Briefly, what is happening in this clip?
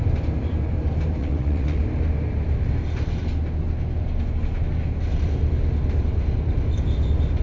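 Scania L94UA city bus heard from inside the cabin while it drives.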